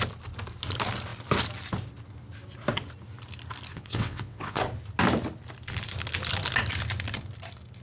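Cardboard trading-card box being opened and its wrapped contents handled by hand: irregular crinkling, scraping and short clicks of card stock and packaging.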